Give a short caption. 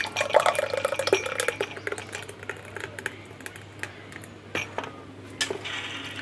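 Thick mango shake poured from a steel mixer jar into glass mugs, in two stretches of pouring.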